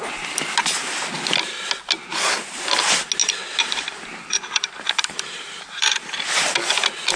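Skis sliding over crusted snow in slow, careful strides, a swish with each step, with many scattered sharp clicks and ticks.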